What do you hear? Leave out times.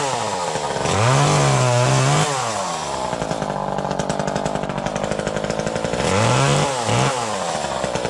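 Gas chainsaw's two-stroke engine running at idle and revved up about a dozen times in short bursts, each rev rising and falling back to idle, as it cuts.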